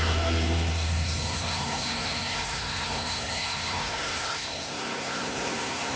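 Stationary woodworking machines cutting hardwood: a thickness planer feeding a board, then a table saw ripping a small piece, a dense cutting noise over a low motor hum that fades about four and a half seconds in.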